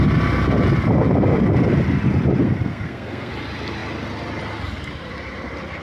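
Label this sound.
wind noise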